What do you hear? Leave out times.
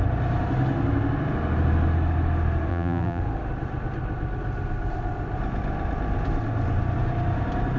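Mercedes-Benz Citaro city bus's diesel engine and drivetrain running under way, with a deep steady rumble and whining tones that rise and fall in pitch as the bus speeds up and slows.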